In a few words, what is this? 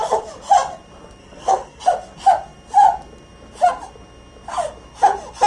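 baby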